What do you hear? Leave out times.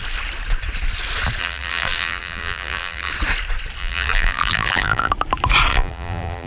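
Water splashing and gurgling around a GoPro being moved through a shallow stream, breaking the surface.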